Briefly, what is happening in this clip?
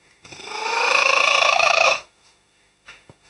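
Tabby cat meowing: three long, drawn-out meows, each rising in pitch as it starts.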